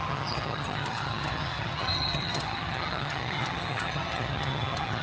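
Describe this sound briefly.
Indoor volleyball tournament hall ambience: a steady wash of voices from players and spectators across many courts, with balls being struck and bouncing and short squeaks of court shoes scattered throughout.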